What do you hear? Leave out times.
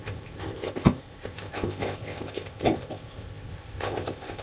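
Hands fitting a toothed V-belt around the pulleys inside a steel garden-tractor frame: irregular clicks, knocks and the rub of rubber belt on metal, over a low steady hum.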